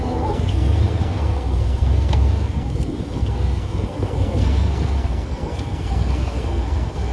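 Small-block V8 in a Willys M38A1 Jeep running at low throttle as it crawls over rocks. The low exhaust rumble swells and eases several times with the throttle.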